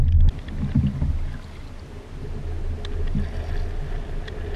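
A canoe moving down a shallow river: water rushing and lapping along the hull, with wind rumbling on the microphone.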